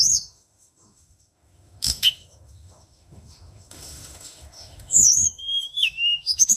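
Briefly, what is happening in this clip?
Hill blue flycatcher (tledekan gunung) singing.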